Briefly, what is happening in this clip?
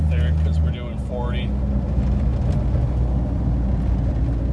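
1982 Ford F-150's inline-six engine pulling the truck, heard from inside the cab, loud through an exhaust that is partly broken off.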